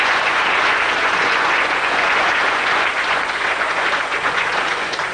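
A banquet crowd giving a standing ovation, many people clapping at once; the applause thins out near the end.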